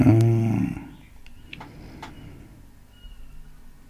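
A man's drawn-out, hummed 'umm' in the first second, then a few faint taps of a fingertip on an iPad touchscreen.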